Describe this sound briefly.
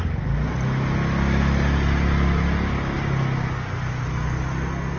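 Road traffic.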